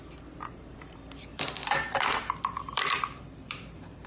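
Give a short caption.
A short pour into a tall glass.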